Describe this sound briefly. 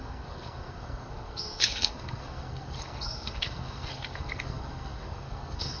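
Outdoor ambience through a trail camera's microphone: a steady low rumble with scattered short, high chirps and clicks.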